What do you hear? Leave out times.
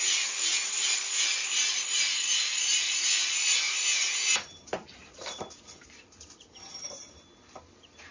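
Angle grinder with an abrasive cut-off disc cutting through steel.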